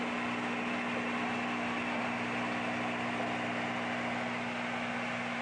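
Steady electric hum with an even hiss from the running equipment of a hydroponic grow tent.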